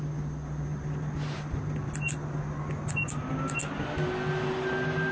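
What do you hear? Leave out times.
Buttons on a standing fan's round handheld remote being pressed.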